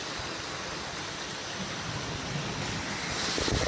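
Steady hiss of falling water and spray over a shallow pool, growing louder about three seconds in with splashing and low knocks on the microphone.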